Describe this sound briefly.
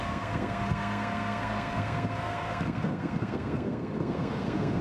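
Wind buffeting the microphone, mixed with road traffic, as a steady noise.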